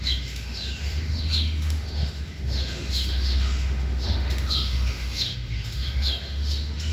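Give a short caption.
Small birds chirping and calling continuously, many short high chirps following one another quickly, over a steady low rumble.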